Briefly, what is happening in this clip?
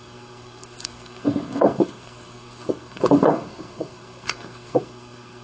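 Wire strippers working at stiff military hookup wire: scattered sharp clicks and snips with light metallic clinks and short scrapes of hand tools, in several separate bursts.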